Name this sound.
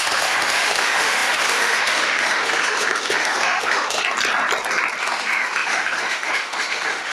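audience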